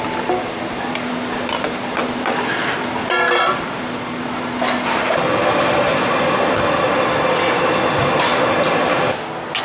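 Metal ladles clinking and knocking against a large wok of casserole broth, with one ringing metallic clang about three seconds in. Then a steady hiss for several seconds, and a last knock near the end.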